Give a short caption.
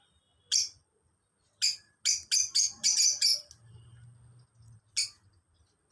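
A flock of lovebirds calling.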